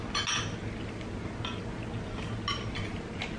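Metal spoon clinking against a ceramic soup bowl: a few short clinks, the loudest just under half a second in and another about two and a half seconds in.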